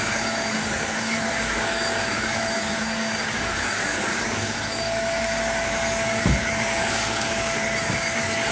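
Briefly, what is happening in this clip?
Shark upright vacuum cleaner running steadily with its brushroll on as it is pushed over carpet. Three short sharp clicks cut through the motor sound.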